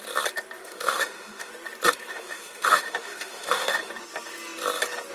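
Industrial single-needle sewing machine stitching layers of gathered fabric in short runs, starting and stopping about once a second.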